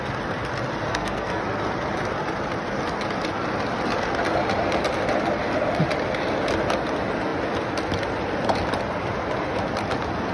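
Toy freight train rolling along its track, a steady rushing noise with scattered light clicks.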